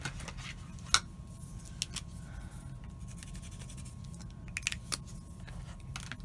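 Art supplies being handled on a craft desk: a handful of sharp little clicks and taps, the loudest about half a second in, as a pen is picked up and put to use, over a steady low room hum.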